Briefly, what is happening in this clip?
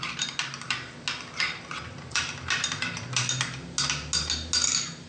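Metal spoon stirring mayonnaise and chili sauce into a sauce in a small bowl, clinking and scraping against the bowl in quick, irregular strokes.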